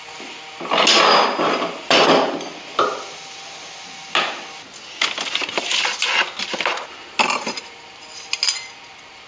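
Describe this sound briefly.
Irregular knocks, clunks and metallic clinks of workshop handling: a heavy wooden block is moved and set into a bench vise, and an angle grinder and its discs are picked up and set down on a wooden workbench. Some of the strikes ring briefly.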